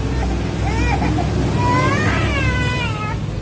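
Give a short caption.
A baby crying.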